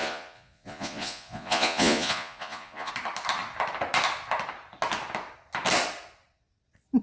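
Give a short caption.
A kelpie chewing an empty plastic bottle.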